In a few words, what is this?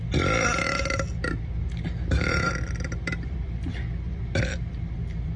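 burp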